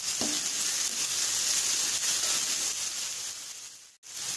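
Chopped onions and crushed garlic sizzling in hot oil in a steel kadai: a steady frying hiss. It fades out for a moment about four seconds in, then comes back.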